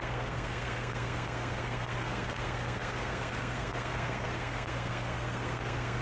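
Steady hiss with scattered faint crackles and a constant low hum: the background noise of an old film soundtrack during a pause in the narration.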